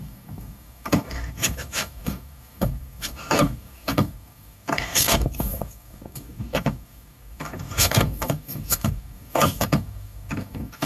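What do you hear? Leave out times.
Irregular light plastic clicks, taps and rubbing as fingers handle a vinyl bobblehead figure fitted as a car's gear shift knob.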